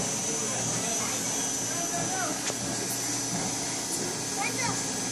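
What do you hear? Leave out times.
Build-A-Bear stuffing machine's blower motor running continuously while fluff is blown into a plush bear: a steady rush of air with a thin high whine and a low hum, unchanging throughout.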